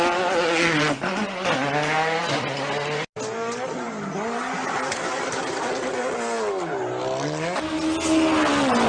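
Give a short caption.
Rally car engine revving up and down in swoops, with tyre skidding, in short clips cut together with abrupt breaks. In the last clip the engine holds a steadier note that rises slowly.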